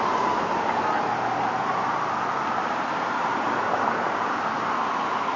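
Ambulance siren on a slow wail, gliding down, back up and down again as the ambulance drives away, over the steady noise of passing car traffic.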